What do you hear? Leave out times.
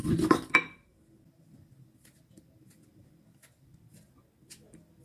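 Ceramic pestle grinding chillies, shallots and garlic with salt against the ridged bottom of a ceramic mortar.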